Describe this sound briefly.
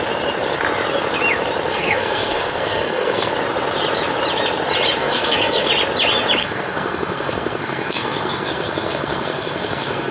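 Birds calling in the trees.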